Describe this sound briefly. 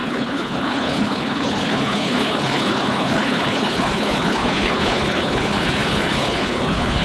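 Volvo Penta KAD32 diesel sterndrive of a cabin cruiser running at speed past the bank, a steady engine drone over the rush of the hull and wake.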